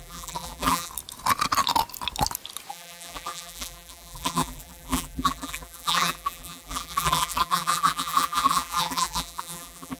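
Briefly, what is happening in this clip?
Close-miked chewing of a gummy berry jelly studded with small sugar beads: sticky chewing broken by many small crunches and clicks.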